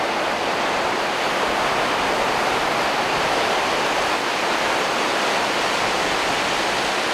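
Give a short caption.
Steady rushing of surf and shallow wash running over sand, an even, unbroken noise throughout.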